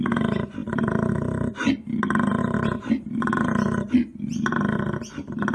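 Koala bellowing: a deep, rough, pulsing call in a run of phrases about a second long, each broken by a short, sharp catch of breath.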